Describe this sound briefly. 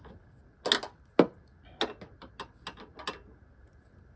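Socket ratchet clicking in short, irregular runs of sharp clicks as a hood hinge bolt is driven in and tightened.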